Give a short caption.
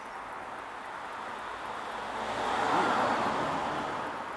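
Outdoor garden ambience.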